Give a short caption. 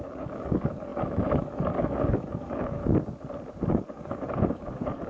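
Wind buffeting the microphone of a camera mounted on the back of a moving bicycle, with frequent irregular knocks and rattles as the ride's vibrations jolt the tripod mount.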